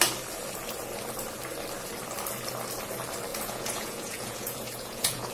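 Egg curry simmering in a metal kadai, a steady bubbling, while a spoon stirs it. The spoon knocks against the pan twice, about half a second in and near the end.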